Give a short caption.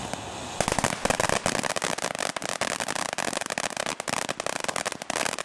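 Short Circuit fountain firework burning.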